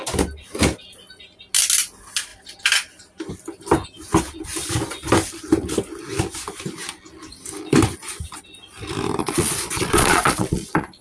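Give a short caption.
Cardboard toy box and its plastic packaging being handled and opened: irregular rustling, scraping and sharp clicks.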